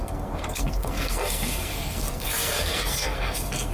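Close-up chewing of crispy fried chicken, with wet mouth sounds and scattered small crunchy clicks as the meat is torn off the drumstick.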